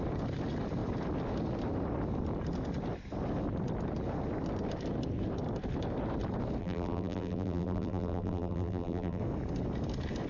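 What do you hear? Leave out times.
Mountain bike descending a dry, rocky dirt trail at speed: a constant rumble of tyres on dirt and stones mixed with wind buffeting the microphone, and a steady clatter of knocks and rattles as the bike hits rocks and roots.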